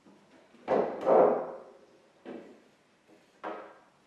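Wooden knocks and clatter from a wooden prop stick being worked free of a raised plywood body section: a loud double knock about a second in, then two lighter knocks.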